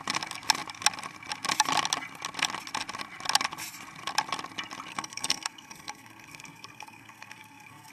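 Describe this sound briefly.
Mountain bike rolling along a paved street, with rattling and knocking from the bike and a rush of tyre and wind noise.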